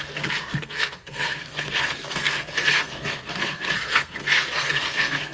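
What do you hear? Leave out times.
Continuous rasping and scraping as an eggshell is rubbed against the rim of a bowl to crack it, with a few short breaks.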